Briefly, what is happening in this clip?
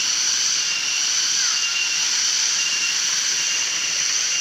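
Steady rush of a shallow mountain stream running over rocks.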